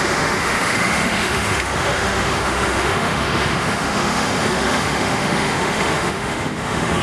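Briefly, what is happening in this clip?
Busy road traffic: a steady din of vehicle engines and tyres, with horns sounding now and then.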